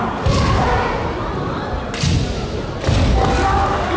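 Kendo arena sounds: three sharp thuds, about half a second in, a little after two seconds and at about three seconds, from stamping footwork and bamboo shinai strikes on a wooden floor, with shouted kiai in the background.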